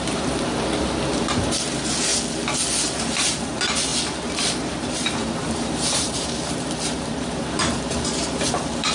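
A metal spoon scraping and clinking against a stainless steel saucepan as fish choka is stirred, in irregular strokes over a steady sizzle of the mixture cooking in the pan.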